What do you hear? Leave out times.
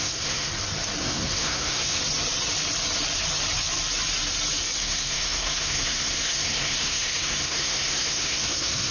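Water poured from a measuring cup into a hot pan of prawn masala, splashing and sizzling steadily as it goes in: the cooking water for the biriyani rice being added.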